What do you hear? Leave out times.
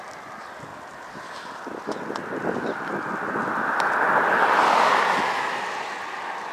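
Wind rushing over the microphone of a moving bike, with a car passing close by.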